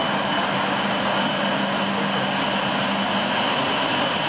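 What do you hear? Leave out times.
An E7/W7-series Hokuriku Shinkansen train pulling out of the station and gathering speed: a steady running rush of the cars gliding past.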